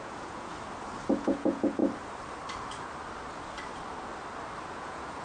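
Knocking on a door: five quick raps in a row, about one and a half seconds in.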